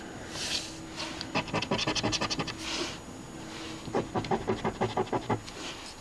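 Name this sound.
coin scratching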